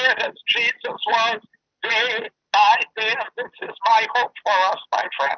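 A man speaking steadily, heard through a Zoom call's audio, with the gaps between his phrases cut to dead silence.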